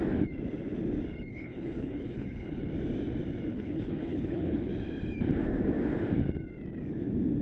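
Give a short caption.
Airflow buffeting the camera microphone during a tandem paraglider flight.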